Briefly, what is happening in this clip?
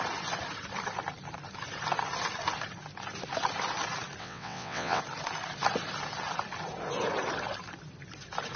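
Dry, grainy red dirt crumbling in the hands and falling into water in a plastic tub: a gritty, crunchy crackle with small splashes and trickles.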